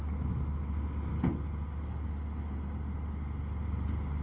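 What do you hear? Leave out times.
Komatsu hydraulic excavator's diesel engine running steadily under load as it hauls itself up a ramp onto a truck deck, with a steady low hum and a faint steady whine.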